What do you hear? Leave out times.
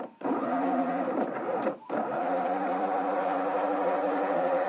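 Stepper motors driving a plywood robot arm through its gears, whining with pitch that rises and falls as the joints move.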